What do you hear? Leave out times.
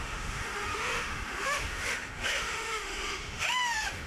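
Emax Hawk 5 racing quadcopter's brushless motors and propellers whining in flight on a 4S battery, the pitch rising and falling with the throttle.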